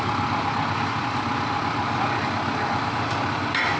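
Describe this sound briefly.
Mobile crane's diesel engine running steadily while hoisting a load.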